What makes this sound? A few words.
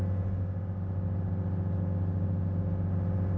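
ferry engine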